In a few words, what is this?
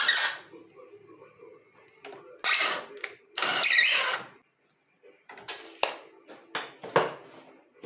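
cordless drill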